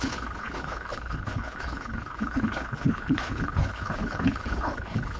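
Puppies nursing from their standing mother dog, stretching up to reach the teats: soft, irregular suckling and smacking sounds that start about a second in and come faster towards the end, over a faint steady high hum.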